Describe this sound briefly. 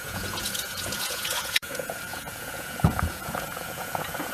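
Pot of water boiling with strips of vegetables in it, a steady bubbling hiss.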